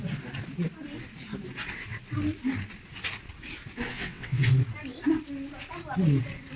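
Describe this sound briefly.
Indistinct voices of people talking in the background, with scattered light clicks and knocks.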